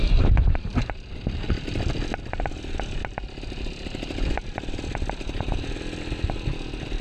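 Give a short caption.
Trials motorcycle engine revving up and down in short blips as the bike picks its way over roots and logs, with repeated knocks and clanks from the bike.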